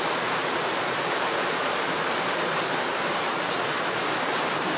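Steady, even rushing hiss with no distinct events, with one faint tick a little before the end.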